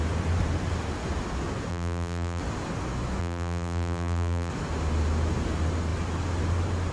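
A creek in flood, its fast brown water rushing and churning against a concrete channel wall, making a loud, steady hiss. A low rumble underneath swells twice and fades.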